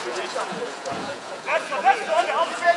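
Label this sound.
voices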